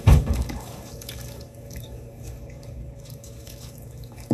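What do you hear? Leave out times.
A spoon stirring a thick, creamy casserole mixture in a stainless steel mixing bowl, with a few sharp clinks of the spoon against the metal bowl, the last one ringing briefly.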